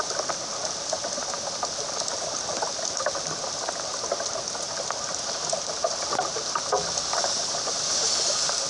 rain falling on the branches of a large oak tree, recorded with contact microphones
Maribor, Slovenia